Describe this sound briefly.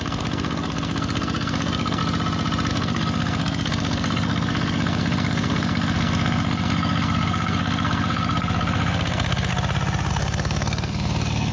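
Kubota two-wheel walking tractor's single-cylinder diesel engine chugging under load as it hauls a trailer of rice sacks through deep mud.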